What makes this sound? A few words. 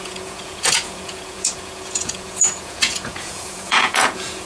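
hand tools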